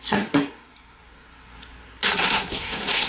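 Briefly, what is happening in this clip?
Kitchen tap running into a stainless steel sink while raw chicken is rinsed by hand.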